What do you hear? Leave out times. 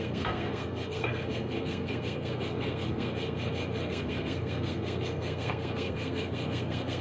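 Hand saw cutting back and forth through a large plastic-wrapped chunk of meat, a steady run of quick, even strokes.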